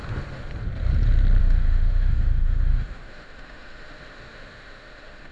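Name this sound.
wind noise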